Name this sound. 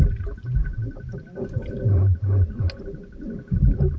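underwater water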